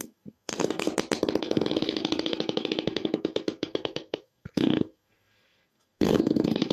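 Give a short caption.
A string of farts one after another.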